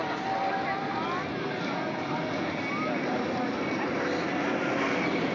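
Maxx Force steel roller coaster train running along its track overhead with a steady roar, over the chatter of people nearby.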